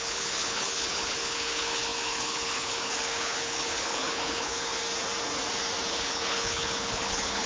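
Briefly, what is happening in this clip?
Craftsman 1700 PSI pressure washer running, its motor whining steadily under the hiss of the spray from its gentlest nozzle.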